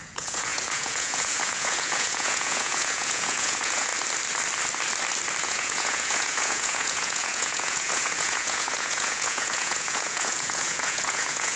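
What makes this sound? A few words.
applause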